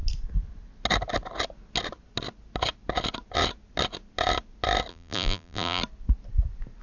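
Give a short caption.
A metal ear pick scraping and scratching at the opening of an ear-shaped microphone: a rapid run of close, crackly scrapes and clicks, with a few brief pauses.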